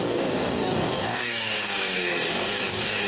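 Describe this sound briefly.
A 1987 Homelite Super XL Automatic chainsaw's two-stroke engine is pull-started.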